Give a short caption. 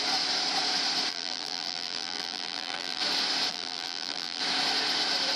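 Steady, loud machine noise from fire-service equipment: a motor's drone with a strong hiss over it, running without a break.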